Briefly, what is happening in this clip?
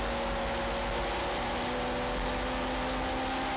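Simca Rallye 3 race car's four-cylinder engine running hard at a nearly steady high rev, heard from inside the cockpit at a very loud level.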